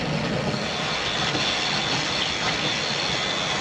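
Steady rushing wind and road noise on a bike-mounted camera as road bikes roll along, with a faint thin high whine coming in about a second in.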